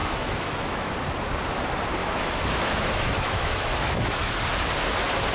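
Fast white-water river rushing over rocks, mixed with wind buffeting the microphone of a vehicle-mounted camera; a steady, unbroken noise.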